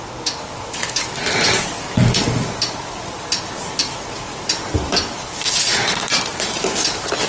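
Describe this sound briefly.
Plastic squeeze bottles of acrylic paint being handled and squeezed: scattered small clicks and ticks, with a few louder knocks as bottles are picked up and set down.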